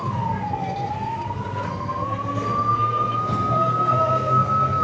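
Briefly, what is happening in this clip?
Emergency vehicle siren wailing in a slow cycle.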